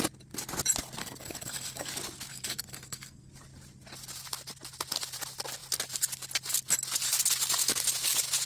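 Sped-up handling of a cardboard box and bubble wrap: rapid clicks, scrapes and rustles as the box is opened and a wrapped item unwrapped. The plastic crinkling gets busier about seven seconds in, over a steady low hum.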